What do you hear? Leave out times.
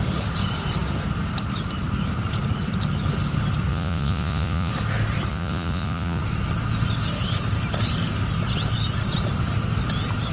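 Rural outdoor ambience: a steady high-pitched insect drone with a few short bird chirps scattered through, over a low steady hum.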